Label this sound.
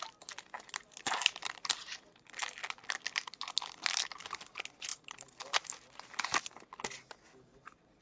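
foil wrapper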